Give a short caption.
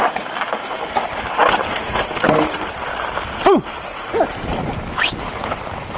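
Mountain bike riding down a rough rocky and leaf-covered trail: tyre noise over the ground with frequent sharp knocks and rattles of the bike over bumps, and wind on the helmet camera.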